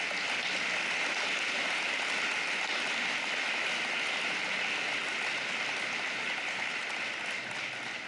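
Audience applauding steadily: dense, continuous clapping.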